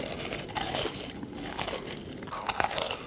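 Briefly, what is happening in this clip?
Close-up eating sounds: someone biting and chewing crunchy food, with many short crackles.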